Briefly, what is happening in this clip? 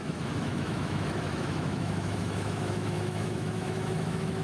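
Steady engine and road noise of a moving vehicle in city traffic, the engine note climbing slowly.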